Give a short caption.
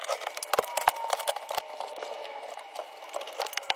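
Irregular clicks, knocks and rattles of broken drywall debris and plastic being handled by a gloved hand around a PVC drain pipe.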